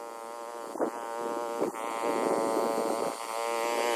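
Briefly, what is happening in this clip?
Small engine of a walk-behind cultivator fitted with a plough, running steadily while it tills soil.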